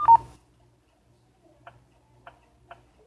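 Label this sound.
scanner beep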